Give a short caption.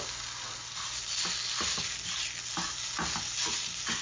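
Chorizo frying and sizzling in a nonstick skillet while a utensil stirs it, clicking and scraping against the pan.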